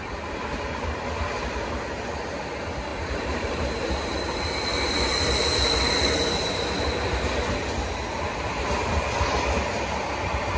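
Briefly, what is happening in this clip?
A train running through the station, its noise slowly growing louder.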